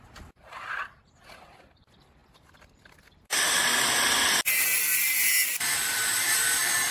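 Hercules angle grinder cutting through the corrugated steel wall of a shipping container. It comes in suddenly about halfway in with a loud, steady grinding whine that breaks off and picks up again a few times.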